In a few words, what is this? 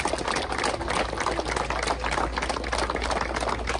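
applause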